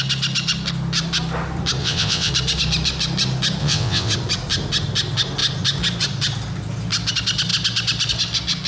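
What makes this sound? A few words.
spiderhunter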